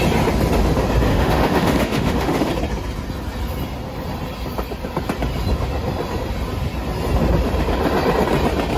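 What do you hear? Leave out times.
BNSF diesel freight train passing close by.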